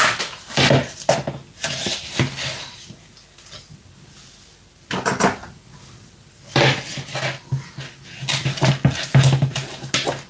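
A spatula scraping and knocking butter out of a plastic mixing bowl into a stand mixer's bowl: a run of short knocks and scrapes. The loudest knock comes about seven seconds in.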